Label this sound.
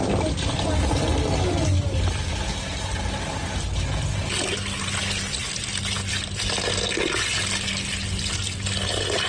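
water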